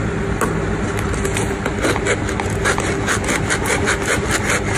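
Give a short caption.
Hands unwrapping a sealed parcel's packaging.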